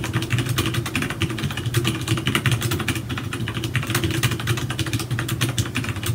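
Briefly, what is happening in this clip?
Mechanical keyboard with stock Cherry Brown switches, ABS double-shot keycaps and a metal switch plate in a plastic case, typed on fast and without pause: a dense, even run of key clacks.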